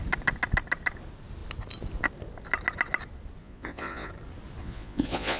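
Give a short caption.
Fingers tapping a plastic powder funnel seated on a Lee Loader's steel die.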